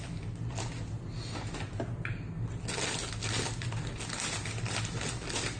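Plastic snack bag of mini crunchy bagels crinkling as it is handled and shaken, then cut open with scissors; the crackling grows denser and louder from about two and a half seconds in.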